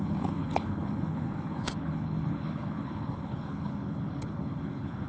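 Steady low engine drone that starts just after the beginning and holds level, with a few short sharp clicks on top.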